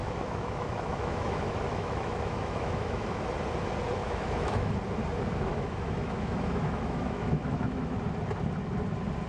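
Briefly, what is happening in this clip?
Cessna A150M Aerobat's engine and propeller running steadily at landing-approach power, with wind noise, heard inside the cockpit.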